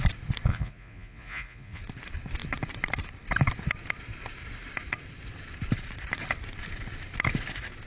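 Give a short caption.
Mountain bike rattling down a dry dirt trail: tyres on loose dirt and rocks, with the chain and frame clattering over bumps in an irregular string of knocks.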